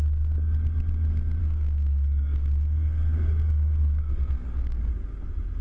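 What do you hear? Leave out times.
Toyota Hilux Vigo pickup driving over soft sand dunes, heard from the hood-mounted camera: a loud, continuous low rumble, with a faint whine that rises and falls several times as the engine works.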